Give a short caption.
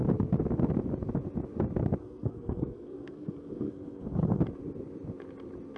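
Car engine and tyre noise heard from inside the moving car.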